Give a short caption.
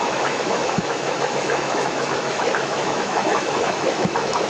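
Steady rush of running and trickling water from aquarium filtration and pumps in a room full of fish tanks.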